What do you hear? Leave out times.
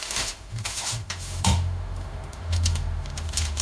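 Parchment paper crinkling and rustling as it is pressed into a metal ring cake pan.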